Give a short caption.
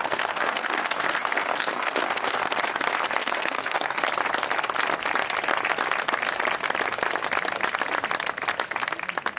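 Audience applauding.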